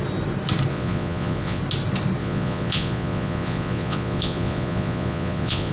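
About six sharp, irregularly spaced plastic clicks as a toy RC spray car is handled and turned over, over a faint steady low hum.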